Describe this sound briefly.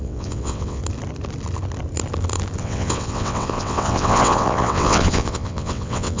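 Extract of an electroacoustic composition played over loudspeakers: a dense texture of crackles, scratches and clicks over a low rumble, made by repeatedly processing field recordings of reeds and wind in Csound so that they suggest invertebrate activity.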